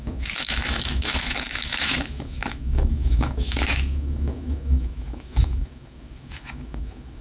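A thin, clear plastic card sleeve crinkling and rustling in short irregular bursts as a trading card is handled and slid into it. The rustling is busiest in the first half and thins to a few light clicks near the end.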